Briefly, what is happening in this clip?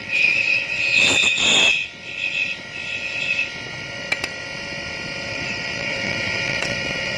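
Wood lathe running with a steady machine whine while a flat steel scraper cuts a spinning wooden spindle, the cuts coming as repeated high-pitched squealing stretches.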